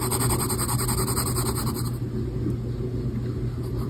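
Mechanical pencil lead rubbing and scratching on paper in rapid back-and-forth hatching strokes, drawn with the side of the lead. The strokes are densest for about the first two seconds, then grow fainter. A steady low hum underlies it throughout.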